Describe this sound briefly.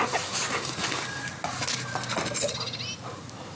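A Belgian Malinois panting hard in three spells, with quick sharp clicks and scuffs of its paws on paving stones as it runs after a ball and back.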